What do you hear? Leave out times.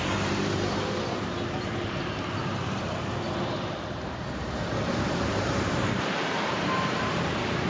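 Jet engines of a Boeing 737-900ER (CFM56-7B turbofans) running steadily as the airliner rolls along the runway, a continuous roar with a faint low hum.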